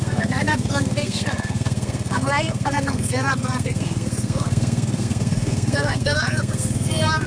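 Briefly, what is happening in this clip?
Engine of a moving vehicle running with a steady low drone, heard from inside it, with people talking over it.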